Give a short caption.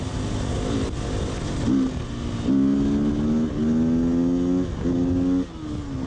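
Four-stroke dirt bike engine running steadily at cruising speed, heard from on the bike.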